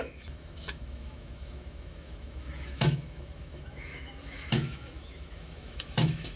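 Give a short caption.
Hand tools and small steel parts of an antique rifle clicking and knocking.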